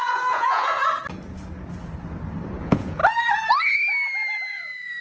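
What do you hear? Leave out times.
Two high-pitched screams.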